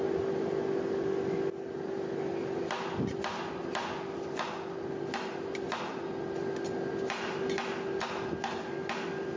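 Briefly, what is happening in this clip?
Two metal spatulas chopping apple pieces on a steel cold plate for rolled ice cream.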